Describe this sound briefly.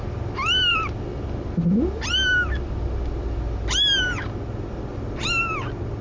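Newborn kitten mewing.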